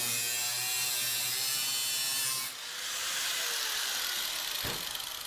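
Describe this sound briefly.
Electric angle grinder working sheet-steel firewall edges, its motor whine sinking in pitch as the disc is pressed into the metal and recovering, with a few short breaks.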